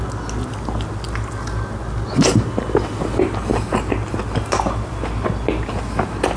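Chewing of a big mouthful of chicken burger dipped in butter chicken gravy, with irregular mouth clicks and smacks that come faster and louder from about two seconds in.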